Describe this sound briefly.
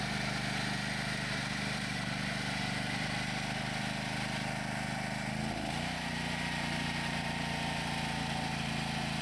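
Max six-wheeled amphibious ATV's small engine running steadily as the vehicle wades through a pond, water churning around its wheels.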